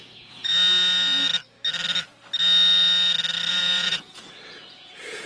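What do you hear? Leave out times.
Metal-detecting pinpointer buzzing as its tip is pushed into the soil of the dig hole, signalling metal close by.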